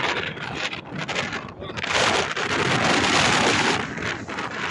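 Wind buffeting the phone's microphone as a steady rushing noise, with a stronger gust from about two seconds in that eases near four seconds.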